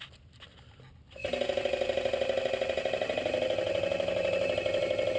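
Hydraulic shop press's pump running with a rapid, even pulsing buzz while it pushes a shaft out of a drill-press pedestal base. It drops away briefly near the start and starts again about a second in.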